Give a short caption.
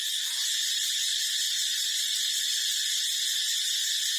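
A steady high-pitched drone.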